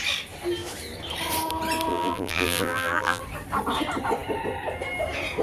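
Chickens clucking and calling, with one drawn-out, steady call about one and a half seconds in, followed by shorter rising clucks.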